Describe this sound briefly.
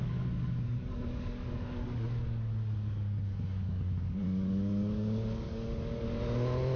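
Yamaha MT-09's inline three-cylinder engine through a Dominator HP3 aftermarket exhaust, heard while riding: the engine note drops off.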